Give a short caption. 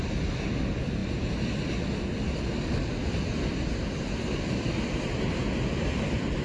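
Steady wind rumbling on the microphone over the wash of ocean surf breaking against the rocks below.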